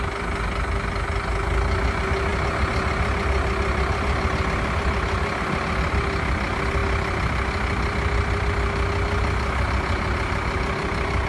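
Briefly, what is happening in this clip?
Scania P270 truck's diesel engine running while parked, a steady rumble with a constant whine held above it.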